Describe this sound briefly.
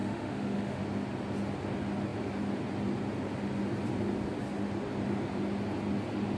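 Steady low hum over constant background noise.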